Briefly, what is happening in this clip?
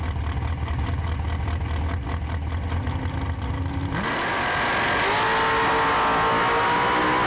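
Bracket dragster's engine heard from the cockpit: it runs low and steady on the starting line.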